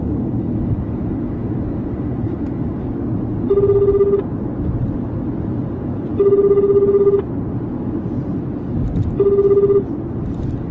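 Telephone ringback tone of an outgoing hands-free call, played through a Toyota Prius's car audio: a wavering low tone in three pulses about three seconds apart, the last one cut short as the call is ended. A steady low cabin hum runs underneath.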